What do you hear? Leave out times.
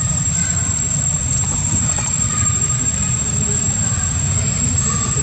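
Outdoor ambience: a steady low rumble with a continuous high-pitched insect drone above it, and faint brief sounds scattered through.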